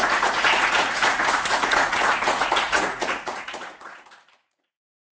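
A small group clapping their hands in applause, dense and irregular, fading out about four seconds in.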